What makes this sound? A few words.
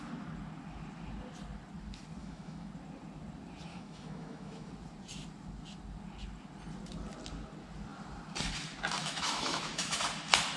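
floral tape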